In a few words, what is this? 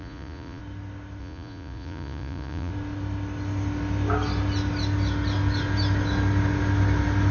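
motor hum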